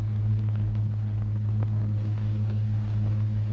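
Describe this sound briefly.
A low, steady oscillator tone driving the vibrating liquid in a cymatics experiment.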